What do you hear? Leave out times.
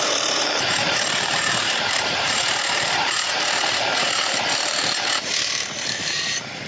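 Wood-lathe turning tool cutting a spinning burl wood and epoxy blank: a continuous rough scraping and rasping as shavings fly off, broken by many small clicks and catches.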